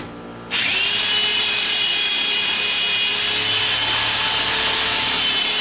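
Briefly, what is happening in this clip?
Electric drill boring into a concrete block wall.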